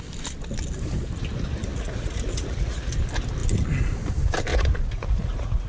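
Scattered metallic clicks and rustles as a hooked Atlantic bonito is unhooked with pliers and handled on the rocks, over a steady low rumble of wind and water.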